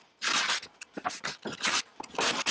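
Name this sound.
hand plane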